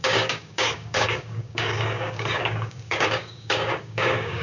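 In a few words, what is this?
spoon and pan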